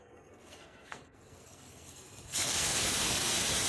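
A few light clicks near the start. Then, about two and a half seconds in, the pressure cooker's whistle goes off: a sudden, loud, steady hiss of steam forced out past the weight valve, the sign that the cooker has come up to pressure.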